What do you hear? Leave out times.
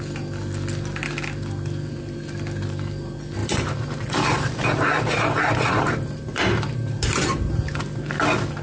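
A spatula stirring and tossing vermicelli in a nonstick pan.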